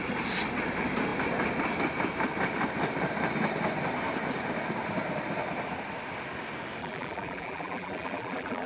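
Passenger coaches of a diesel-hauled train rolling past close by, their wheels rumbling and clicking over the rail joints, with the EMD G22CU locomotive's engine moving on ahead. The clicking is densest in the first half, and there is a short hiss about half a second in.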